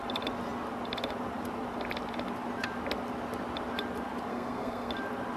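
Light, scattered metallic ticks and clicks of a metal tool touching a machined aluminium bait mold as liquid plastic is worked into the cavity, over a steady hum and hiss.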